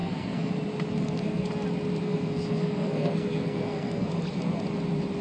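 Airbus A320 jet engines at taxi power, heard inside the passenger cabin: a steady low hum with a faint steady tone running through it as the airliner taxis.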